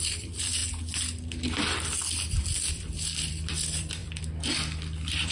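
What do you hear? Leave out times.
Crisp, golden deep-fried onion slices being crushed by hand on a plate: irregular dry crackling and crunching throughout. The onions crackle this way because they were fried well and have cooled. A low steady hum runs underneath.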